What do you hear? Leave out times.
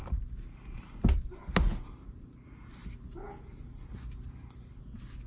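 Hand ratchet with a 10 mm socket working a tight, threadlocker-set bolt on an aluminium differential case.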